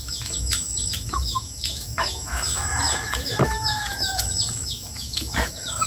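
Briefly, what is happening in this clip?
Rooster crowing.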